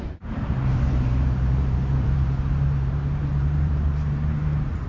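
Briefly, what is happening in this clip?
Street traffic noise: a steady low rumble of road vehicles.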